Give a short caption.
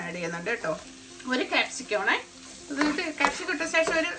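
A spatula scraping and stirring thick onion-tomato masala in a nonstick frying pan, in repeated strokes with a pitched, squeaky edge, over a sizzle of frying.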